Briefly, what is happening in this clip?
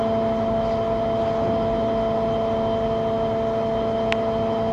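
Steady machine hum holding a few fixed tones.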